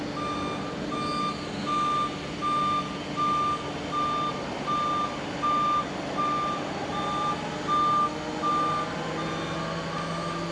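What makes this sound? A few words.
forklift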